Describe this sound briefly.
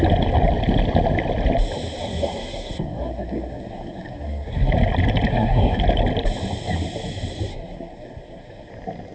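A scuba diver's regulator breathing underwater.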